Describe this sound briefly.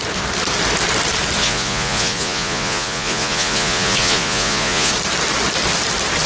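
Steady rain during a thunderstorm, with many individual drops striking close by as sharp ticks over a continuous hiss.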